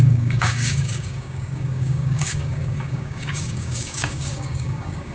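Sheets of paper rustling and crinkling as they are handled, with sharp crinkles about a half, two and a half and four seconds in, over a low steady hum.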